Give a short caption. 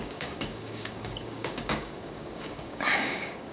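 Whiteboard eraser rubbing across the board in a few short strokes, among scattered light knocks and clicks.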